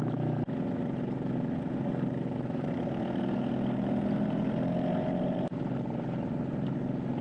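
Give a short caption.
Small boat motor driving a fishing kayak along at a steady speed: a steady running hum with water rushing past the hull. The tone changes abruptly a few times.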